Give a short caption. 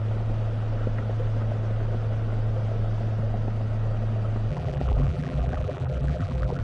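Boat engine running steadily while under way, a constant low hum with no change in speed.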